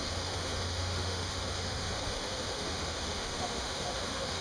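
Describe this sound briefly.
Steady rushing hiss of water pouring into an enclosure pool.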